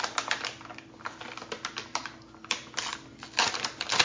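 Crinkling and crackling of a stiff plastic pouch of powdered sweetener as it is handled and pulled at to get it open, in irregular crackles, loudest a little before three and a half seconds in.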